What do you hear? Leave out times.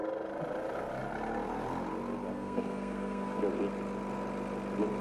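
Buzzing whine of a tape rewinding.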